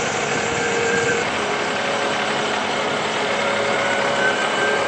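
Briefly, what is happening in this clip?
Diesel engine of a fire department aerial ladder truck idling steadily.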